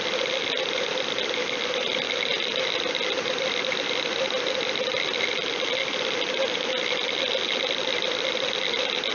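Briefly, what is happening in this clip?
Steady underwater rushing noise with a constant hum, picked up by a lure-mounted action camera as it is pulled through the water on a fishing line.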